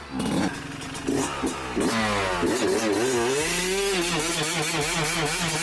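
Yamaha YZ125 single-cylinder two-stroke engine revving hard during a burnout, the rear tyre spinning and smoking. It starts in short choppy blips, then from about two seconds in is held high with its pitch wobbling up and down.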